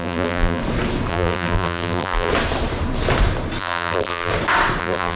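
Scattered light taps and knocks, with a few short rustling noises in the second half, in a small room.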